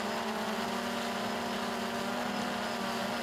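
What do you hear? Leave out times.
Hubsan X4 Pro quadcopter's motors and propellers whining, heard through the drone's own onboard camera.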